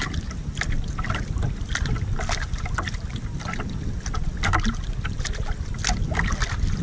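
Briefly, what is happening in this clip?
Water lapping and splashing against a small outrigger canoe's hull in a steady run of irregular slaps, over a low rumble of wind on the microphone.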